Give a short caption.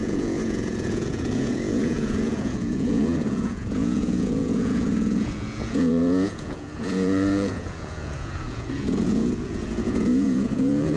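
Yamaha YZ250X two-stroke dirt bike engine being ridden, revving up and down over and over, its pitch rising sharply with each twist of the throttle and dropping off between.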